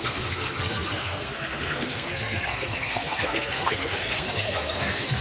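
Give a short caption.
Shallow water running and splashing over the edge of a flooded crossing, a steady rushing hiss.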